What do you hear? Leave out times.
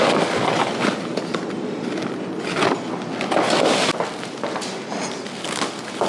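Tissue paper rustling and crinkling while paperboard cookie boxes are handled and scones and cookies are packed into them, with scattered light taps and clicks.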